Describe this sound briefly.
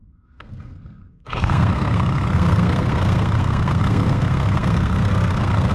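Cordless power saw cutting through a steel coupling on a 1-inch gas pipe, running steadily.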